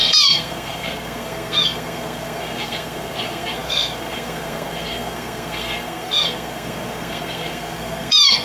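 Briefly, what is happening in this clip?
Pet finch calling.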